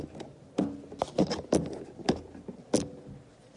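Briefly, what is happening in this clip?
Handling noise.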